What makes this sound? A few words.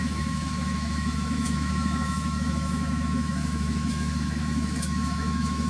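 ferry engine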